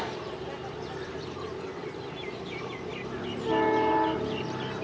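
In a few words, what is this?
train horn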